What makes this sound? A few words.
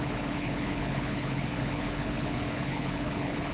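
CNC machine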